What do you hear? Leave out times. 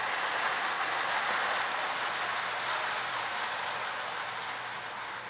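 Marx 897 lithographed tin toy train running around its track with a steady metallic clatter of wheels and cars. It fades as the train runs away on the far side of the loop.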